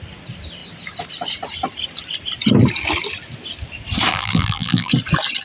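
Water dripping and splashing, with scattered small drips, a dull knock about halfway through, and a burst of splashing near the end.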